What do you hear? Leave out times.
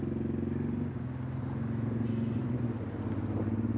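Honda Transalp V-twin motorcycle engine running steadily while riding through city traffic.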